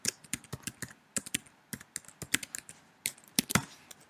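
Typing on a computer keyboard: irregular keystrokes, several a second, with a few sharper, louder strokes in the second half and one at the very end.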